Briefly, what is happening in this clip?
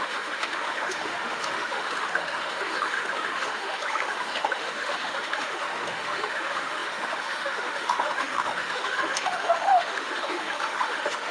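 Shallow river flowing over rocks, a steady rushing of water, with a few sharp clicks standing out above it now and then.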